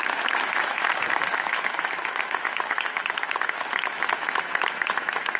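Audience applauding: many people clapping at once, a steady dense patter of claps.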